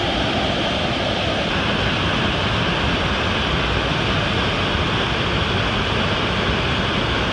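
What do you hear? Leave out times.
Creek waterfall pouring over a rock ledge: a steady, even rush of falling water.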